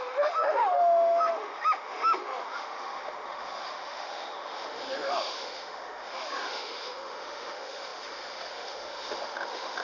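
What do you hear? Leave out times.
Steady rushing noise of a dogsled running over snow behind its team.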